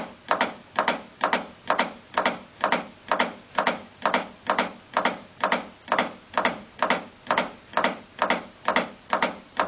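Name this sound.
CPR manikin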